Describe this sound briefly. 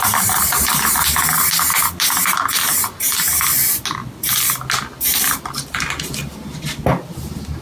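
Aerosol spray paint can hissing in many short, rapid bursts.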